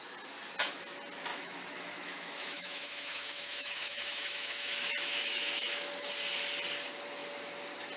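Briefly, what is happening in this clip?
A Dyson DC65 Animal upright vacuum runs steadily with a high whine.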